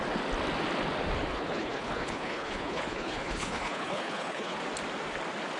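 Flowing river water making a steady rush, with a few faint high ticks.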